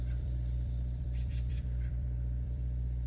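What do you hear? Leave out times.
Steady low rumble of a car driving, engine and tyre noise as heard inside the moving car, with a few faint light clicks.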